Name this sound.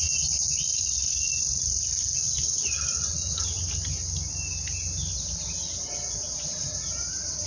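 insects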